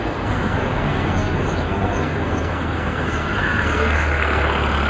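Steady outdoor street noise, like traffic, heard through a camcorder microphone, with a low hum underneath. It gets louder about half a second in.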